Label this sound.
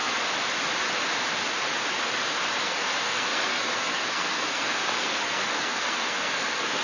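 rain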